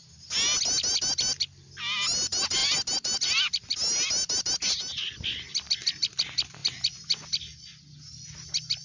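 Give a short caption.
Small songbirds giving alarm calls at an owl: a dense, overlapping chorus of fast, repeated scolding chips and trills.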